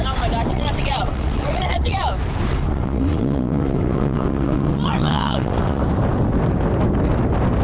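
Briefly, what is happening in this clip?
A Sea-Doo personal watercraft running at speed, its engine note rising and falling, with water spray rushing past the hull.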